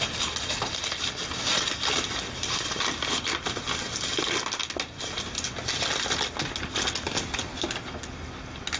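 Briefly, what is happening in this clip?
Crumpled paper crinkling in the hands as it is pulled open and unfolded, an irregular run of small crackles.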